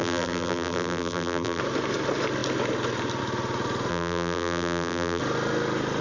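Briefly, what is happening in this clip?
A vehicle engine runs steadily on the move, its pitch drifting gently up and down, under a constant haze of road and wind noise.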